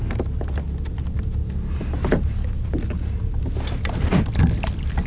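Scattered knocks and handling noises as a freshly caught fluke is moved into a cooler bag on a kayak, over a steady low rumble.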